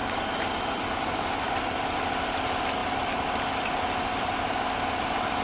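Heavy truck engine idling steadily, with a constant hum over a low rumble.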